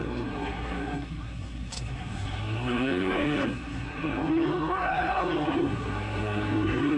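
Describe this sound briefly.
Young cattle mooing: four long calls one after another, each rising and falling in pitch.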